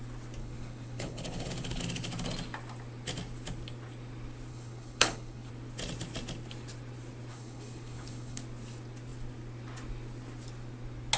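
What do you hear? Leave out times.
Royal Award Series 1200 electric typewriter with its motor humming steadily while paper is loaded.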